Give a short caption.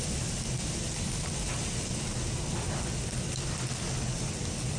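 Sauce-dipped Matsusaka wagyu steak sizzling steadily on a wire grill over charcoal, with small crackles and pops as juices drip onto the coals.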